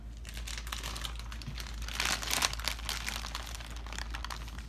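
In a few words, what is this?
food packaging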